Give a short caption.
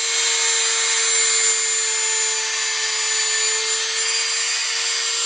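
Electric wood router running with a steady high whine while its bit cuts a wooden guitar fretboard fed by hand.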